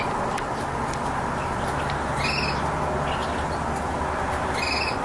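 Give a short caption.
Cage birds calling.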